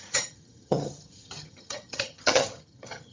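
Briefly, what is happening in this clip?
Metal kitchenware being handled on a stone counter: steel bowls, an aluminium pressure cooker and utensils clinking and knocking as they are moved and set down.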